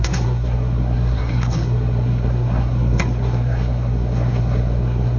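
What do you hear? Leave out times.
Wet chewing and mouth clicks of someone eating shrimp alfredo pasta.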